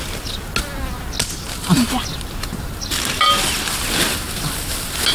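Insects buzzing over a steady outdoor hiss, broken by sharp clicks: two close together about a second in and another near the end.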